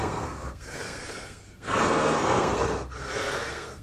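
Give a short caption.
Strained breathing and gasps of a person exerting themselves lifting a barbell: several long, forceful breaths.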